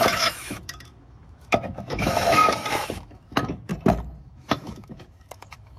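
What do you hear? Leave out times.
Hand-tool work on metal antenna parts: irregular clanks, clicks and knocks.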